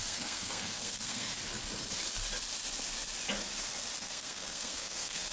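Bratwursts and burger patties sizzling steadily on the grate of a charcoal kettle grill, with a few faint clicks.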